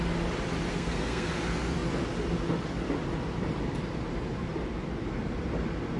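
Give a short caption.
Subway train pulling out of an elevated station, its motors humming steadily and its wheels rumbling on the track as it moves off.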